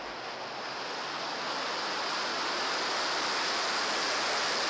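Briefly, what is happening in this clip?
Mazda Miata being driven hard around a track: loud rushing wind and road noise that swells and eases with speed, with the inline-four engine revving faintly underneath.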